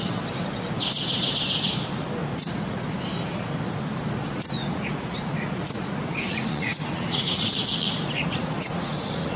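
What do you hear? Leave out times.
Birds chirping.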